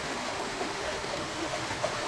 Leona Heights park creek, towards the end of trail ---- Oakland
flat part towards the end of trail in Leona canyon, water just slowly floats down, before it gains the speed
Alameda County, California, United States of America